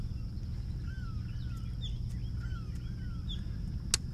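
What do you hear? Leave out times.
Marsh birds calling all around: many short, repeated chirps and slurred calls, over a constant low rumble and a steady high tone.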